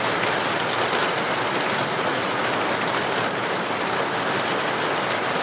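Steady rain ambience: an even, unbroken hiss of falling rain.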